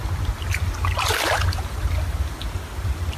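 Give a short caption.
Hooked carp splashing and thrashing at the surface of a pond while it is played toward the landing net.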